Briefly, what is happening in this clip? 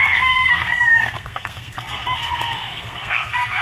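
Poultry clucking and calling repeatedly, in short pitched calls, over a low steady hum.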